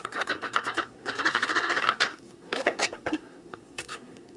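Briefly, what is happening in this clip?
Kitchen knife slicing bell pepper into thin strips on a plastic cutting board.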